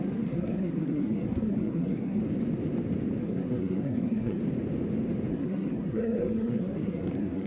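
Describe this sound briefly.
Cabin noise of an Airbus A321's CFM56 engines at take-off thrust, a loud, steady, deep rumble heard through the fuselage as the airliner lifts off and climbs out.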